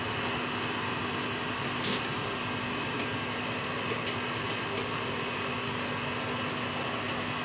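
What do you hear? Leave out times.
KitchenAid stand mixer running steadily, its wire whisk beating egg whites with sugar for a macaron meringue. Faint scattered clicks of a hand whisk against a metal saucepan.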